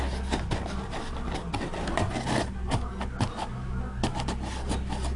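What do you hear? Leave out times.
Cardboard packaging being handled: a box lid and foam insert rubbing and scraping against the cardboard, with many small taps and knocks as the box is moved.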